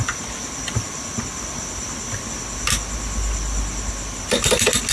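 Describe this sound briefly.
Typing on a compact backlit keyboard: quick runs of key clicks in short bursts.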